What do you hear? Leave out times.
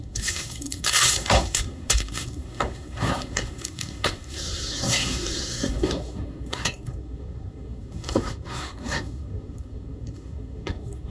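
Irregular taps and knocks of a kitchen knife on a plastic cutting board as raw chicken breast is cut into chunks, mixed with the rustle and tearing of plastic cling film.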